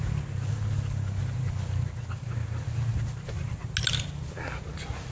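A Belgian shepherd–husky mix dog panting as it walks at heel on a leash, over a steady low rumble. A short, sharp, high-pitched squeak about four seconds in.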